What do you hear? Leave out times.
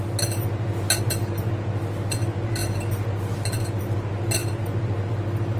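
Metal bangles and a hand clinking against a glass mixing bowl as crumbly khoa-and-maida dough is mixed by hand: irregular light clinks, a dozen or more, over a steady low hum.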